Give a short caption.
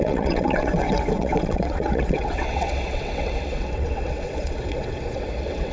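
Scuba regulator exhaust bubbles heard underwater.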